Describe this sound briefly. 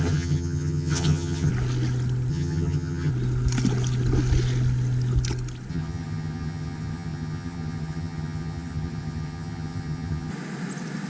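Kayak paddling: the paddle blades dip and splash with small knocks and drips over a steady low hum.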